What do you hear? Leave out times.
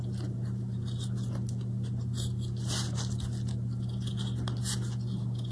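Carving knife paring thin shavings off the edges of a small wooden block: a series of short, faint scraping cuts at irregular intervals, over a steady low hum.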